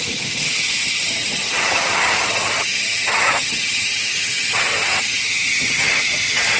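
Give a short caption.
Airbrush spraying paint in short on-and-off bursts of hiss, the hiss running steadily over the whole stretch.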